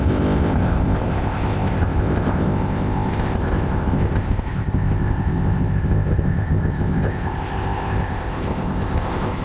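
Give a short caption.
Racing kart's motor running hard at speed, heard from onboard the kart, its pitch rising and falling through the lap.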